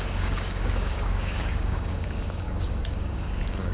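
Wind buffeting the microphone as a steady low rumble and rush, with one sharp click about three seconds in.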